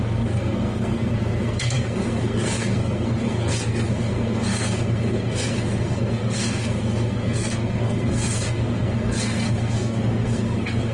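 Hand rubbing and squeezing crumbly piyaya dough in a plastic bowl: a soft, dry scraping rustle with each stroke, over a steady low hum. One sharp click about one and a half seconds in.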